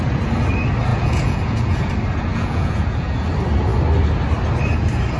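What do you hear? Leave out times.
Intermodal freight train's stack cars and trailer flatcars rolling past: a steady low rumble of steel wheels on rail with faint scattered clicks.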